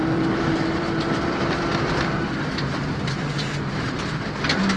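Rally car engine heard from inside the cabin, running at a steady pitch over loud gravel and tyre noise, then dropping to a lower note about halfway through as the driver lifts for the corner. Near the end, stones clatter against the car.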